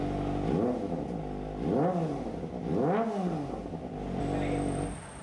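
Kawasaki ZX-25R's 250 cc inline-four idling through an aftermarket Villain AR slip-on muffler, blipped three times about a second apart, each rev rising and falling back to idle. The engine note cuts off near the end.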